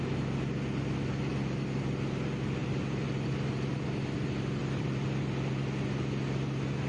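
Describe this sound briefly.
Large river ferry's engine running at steady cruising speed: a deep, even hum that holds one pitch throughout, over the rush of churning water from the wake along the hull.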